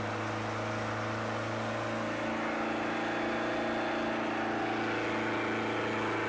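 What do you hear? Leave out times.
MerCruiser 3.7 L 470 four-cylinder marine engine running steadily on a dynamometer under full load, smooth, with no knocks or strange noises.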